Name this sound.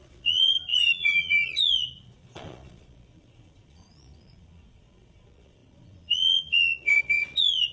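magpie-robin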